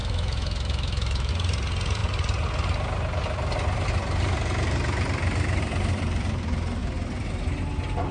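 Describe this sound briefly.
The diesel engine of a JCB 3DX backhoe loader running steadily while it digs and loads mud.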